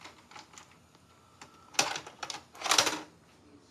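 VCR ejecting a VHS cassette and the cassette being pulled out by hand: a few faint mechanical clicks, a sharp clack about two seconds in with more clicks after it, then a short clatter of the plastic cassette about three seconds in.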